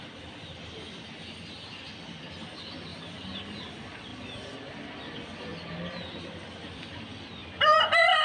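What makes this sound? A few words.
rooster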